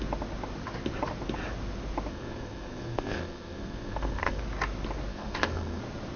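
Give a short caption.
Scattered clicks of a computer keyboard and mouse, coming in short irregular runs as the user works, over a steady low hum.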